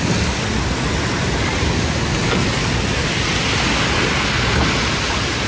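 Small waves washing onto a sandy beach, a steady hiss of surf, with two faint knocks a couple of seconds apart.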